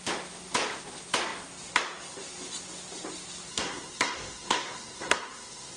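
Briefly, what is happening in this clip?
Chinese cleaver chopping raw chicken on a round wooden chopping block: about ten sharp, uneven strikes.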